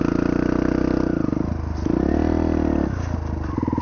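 Small 140 dirt bike's engine running under throttle. The revs drop about one and a half seconds in, swell up and fall back once, then hold steady again.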